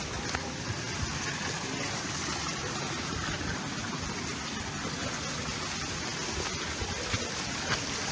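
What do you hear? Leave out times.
Steady rushing of flowing stream water.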